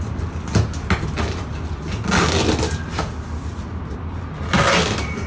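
Cardboard box being opened by hand: a few sharp clicks and two short tearing rustles as the taped flaps and packing tape are pulled apart.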